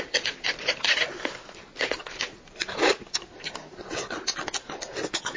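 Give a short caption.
Close-miked eating sounds: chopsticks stirring and lifting a plate of noodles, with many irregular sharp clicks and a few wet smacks.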